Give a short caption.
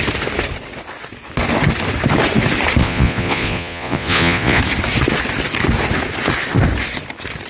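Footsteps on soil and the rustle of maize leaves brushing past someone walking along a row of corn, with many irregular sharp knocks.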